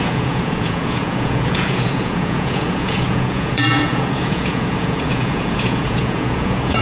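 Kitchen knife scraping and picking dry skin off a red onion, with faint scattered clicks and crackles. Twice, about three and a half seconds in and near the end, a sharp clink of metal kitchenware rings briefly.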